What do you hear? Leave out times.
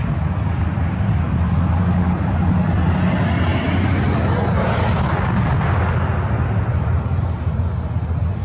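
Steady low rumble of road traffic.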